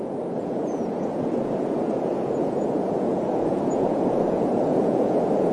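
Low, steady rush of wind, swelling slowly, with a few faint, short, high chirps over it.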